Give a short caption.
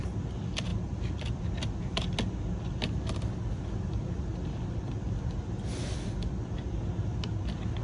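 Scattered small clicks and taps of a plastic spudger and fingertips working the cable connectors on a Lenovo ThinkPad X1 Carbon Gen 9 laptop's system board, over a steady low background hum.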